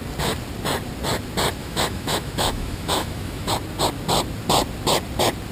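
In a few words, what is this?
hedgehog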